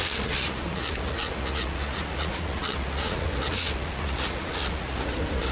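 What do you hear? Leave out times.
Mechanical pencil lead scratching across paper in short, irregular sketching strokes, over a faint low hum.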